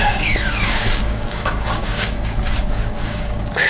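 Rubbing and light clicking from a gloved hand tightening a part by hand under a car during an oil change, with a falling squeak near the start and a short louder sound near the end.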